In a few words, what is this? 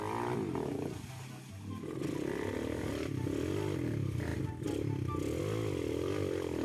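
motorcycle engine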